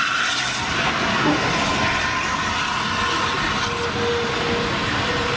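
Steam hissing steadily from BR Standard Class 8P Pacific 71000 Duke of Gloucester as it stands in the platform.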